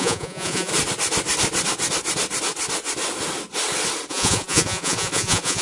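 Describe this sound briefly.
Fingers scratching and rubbing the surface of a printed fabric pillow in fast, repeated strokes.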